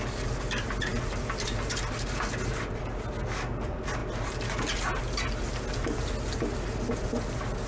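Hand wet-sanding of a Jawa 350 motorcycle's painted steel fuel tank: short, irregular rubbing strokes of wet sandpaper cutting through black overpaint toward the red paint beneath, over a steady low hum.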